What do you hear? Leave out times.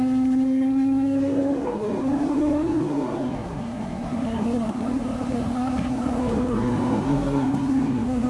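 A V8 Supercar's V8 engine heard from inside the cabin.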